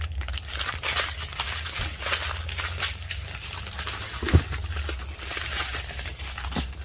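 Clear plastic zip bags of diamond painting resin drills crinkling and rustling as they are handled and laid out, with a couple of soft knocks about halfway through and near the end.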